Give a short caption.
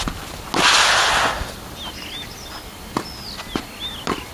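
Tennis rally.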